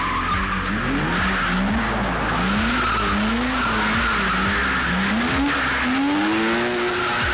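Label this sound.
car engine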